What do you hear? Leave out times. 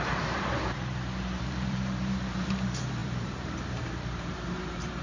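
Motor-vehicle traffic.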